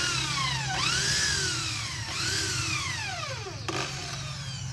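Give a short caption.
Electric hand drill driving a tap into the clutch-side crankcase of a Vespa, re-threading a stripped clutch-cover bolt hole. The motor whine rises and falls several times as the speed changes and the tap bites.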